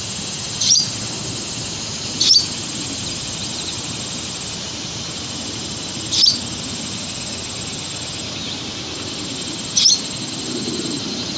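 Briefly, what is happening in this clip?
Barn swallows calling in flight.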